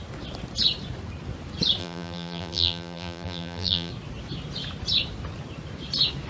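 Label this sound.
bird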